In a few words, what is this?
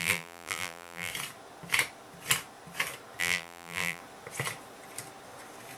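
spatula scraping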